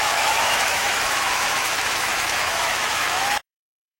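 Concert audience applauding at the end of a live show, the recording cutting off abruptly about three and a half seconds in.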